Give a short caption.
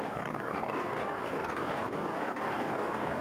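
Steady wind rush buffeting the microphone on a moving motorcycle, over the low running of a Royal Enfield Bullet's single-cylinder engine.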